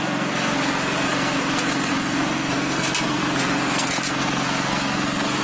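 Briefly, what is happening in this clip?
Small engine of a portable water pump running steadily, drawing water out of a flooded excavation through a suction hose.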